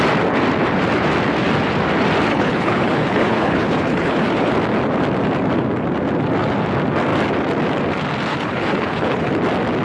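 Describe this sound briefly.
Loud, steady wind rush over the microphone while riding along a road, mixed with vehicle and road noise.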